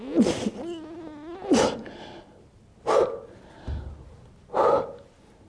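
A puppeteer voicing a pig hand puppet: a drawn-out wavering vocal sound, then three short, sharp sneeze-like bursts about one and a half seconds apart.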